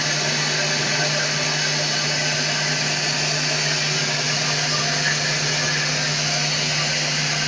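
Steady hiss with an even low hum underneath, unchanging throughout.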